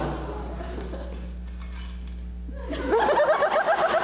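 Audience laughter dying away, a quieter stretch, then a sudden loud burst of rapid, high-pitched laughter about three seconds in.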